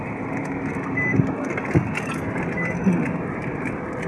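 A van driving slowly over a rough, bumpy road, heard from inside the cab: steady engine and road noise with loose rattles and knocks. A short high beep repeats about every second and a half.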